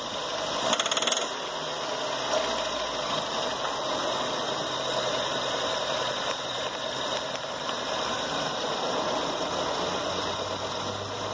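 Volkswagen Gol's four-cylinder engine running rough with a metallic pinging rattle, heard steadily. The rattle is spark knock: the timing belt has jumped a tooth or two, so the engine is out of timing, a fault that another shop had taken for a rod knock.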